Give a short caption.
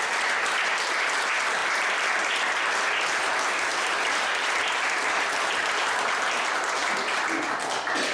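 A roomful of people applauding steadily.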